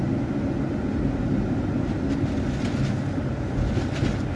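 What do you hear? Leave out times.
Car engine and road noise heard from inside the cabin while driving.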